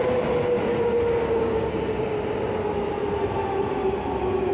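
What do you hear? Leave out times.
Seibu Railway electric commuter train passing close by, its wheel and running noise building up as it nears.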